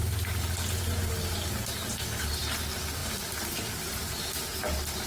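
Jackfruit pakoras deep-frying in hot oil in a kadai: a steady sizzle with scattered crackles, with a low hum underneath, as a wooden spatula stirs and turns them.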